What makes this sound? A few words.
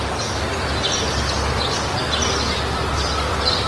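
bird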